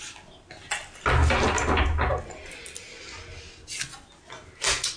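Tarot cards handled over a wooden table: a rustling knock as the deck is handled about a second in, then sharp taps near the end as a card is set down on the wood.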